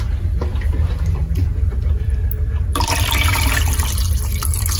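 Water poured into an ultrasonic cleaner's tank from about three seconds in, topping up the warm solution so that it covers the clock movement. Before the pour there are only a few faint drips and small knocks over a steady low hum.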